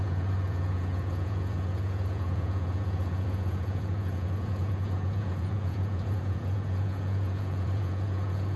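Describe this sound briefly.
Vintage farm tractor engines running steadily at road speed, heard from on board.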